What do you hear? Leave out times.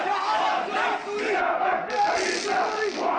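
Large crowd of protesters shouting and chanting slogans together, loud and continuous.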